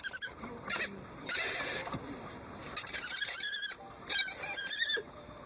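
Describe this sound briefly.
A small owl gives a series of high-pitched chittering calls in short bursts as its head is scratched by hand. Several of the later calls waver in a quavering trill.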